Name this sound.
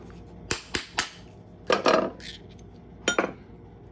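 arbor press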